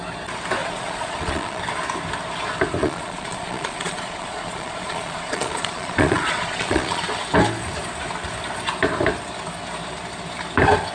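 Hot, steaming cooked food being tipped from a pan into a glass bowl: liquid pouring and sloshing, with several sharp knocks of utensil and cookware scattered through it, the loudest near the end.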